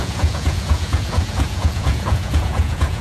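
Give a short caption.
Rumely OilPull tractor engine running slowly.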